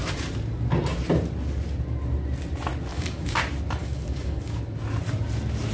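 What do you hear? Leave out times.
Scissors snipping through plastic bubble-wrap packaging, with scattered crinkles and a few sharper snips, over a low steady hum.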